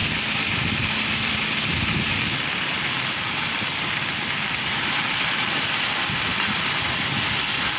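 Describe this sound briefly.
Meat sizzling over a fire: a steady hiss of frying fat with a few sharp pops scattered through it.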